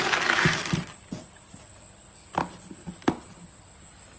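Dry cat kibble poured into a stainless steel bowl, a brief rattling hiss in the first second. Then a few sharp clicks as the cat eats, kibble and teeth knocking against the bowl.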